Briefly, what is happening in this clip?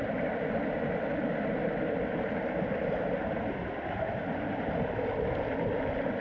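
Water rushing steadily through a concrete and steel hatchery inflow channel.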